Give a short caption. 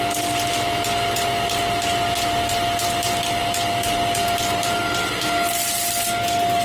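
Shark upright vacuum cleaner running steadily with a constant whine as it is pushed over berber carpet.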